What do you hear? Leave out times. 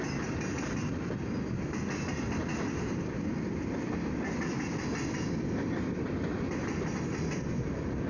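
Freight train of tank cars, covered hoppers and boxcars passing: a steady rumble of steel wheels on the rails, with the clack of wheels over rail joints.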